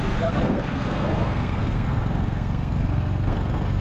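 Motorcycle engine running steadily under way, heard from on the bike itself.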